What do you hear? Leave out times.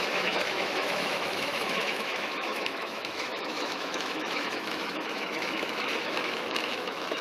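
OO gauge model goods train running past on the layout's track: a steady whirring rattle of wheels on rail.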